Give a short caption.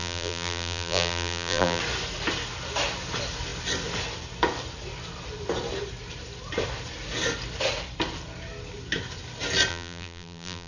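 Spice paste (masala) and tomatoes sizzling in hot oil in a cooking pot while being stirred, with irregular scraping strokes of the spoon against the pot over a steady frying hiss.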